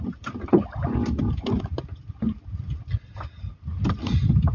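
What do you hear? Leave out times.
Irregular knocks, taps and scrapes on a small wooden fishing boat as a handline is worked over the side, with a low rumble underneath.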